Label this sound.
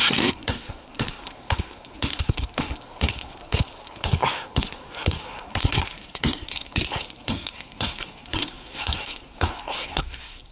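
hand saw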